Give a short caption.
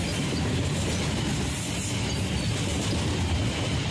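Freight train of high-sided covered wagons passing close by, its wheels running loudly on the rails.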